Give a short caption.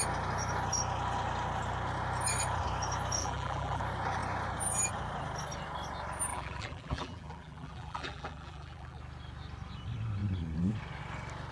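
Kubota L3608 tractor's diesel engine running steadily under load while pulling a disc plough through dry soil.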